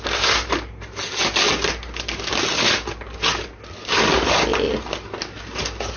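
Crinkling and tearing of a heavily taped package as it is handled and picked open by hand, in irregular rustles with one sharp crackle about three seconds in.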